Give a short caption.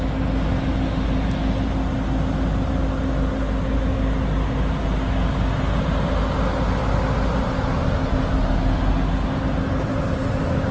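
A motor running steadily, a constant hum over a low rumble.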